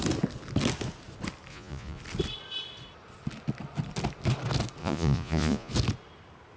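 Packing tape on a cardboard box being cut and worked loose with a small blade, picked up close by a microphone resting on the box: irregular scraping, crinkling and tearing with knocks on the cardboard, loudest a little after the middle. A brief high squeak about two and a half seconds in.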